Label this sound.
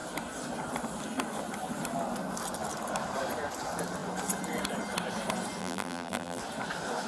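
background voices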